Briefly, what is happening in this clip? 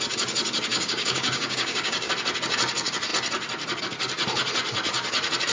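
A coin scratching the coating off a paper Million Flax scratch-off lottery card in fast, continuous strokes.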